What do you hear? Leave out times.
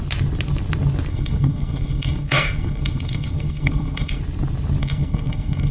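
Campfire crackling: a steady low rumble of burning wood under a constant scatter of small pops and snaps.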